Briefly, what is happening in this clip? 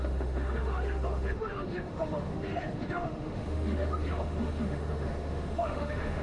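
Radio talk playing in a heavy truck's cab over the truck engine's steady low drone.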